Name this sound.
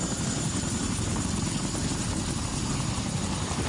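helicopter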